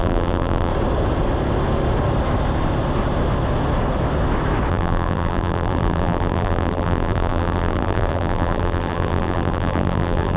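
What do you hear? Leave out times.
Motor scooter on the move: steady wind rushing over the microphone with engine and road noise underneath.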